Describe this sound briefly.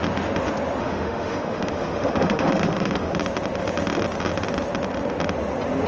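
Interior noise of a Mercedes-Benz W140 driving slowly on snowy ground: a steady engine and tyre rumble.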